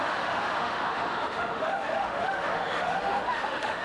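Sitcom studio audience laughing at a punchline, a steady wave of many people's laughter.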